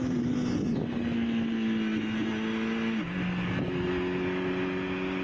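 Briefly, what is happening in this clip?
Kawasaki ZX-10 motorcycle's inline-four engine running at road speed with wind rushing past, its note holding and slowly climbing.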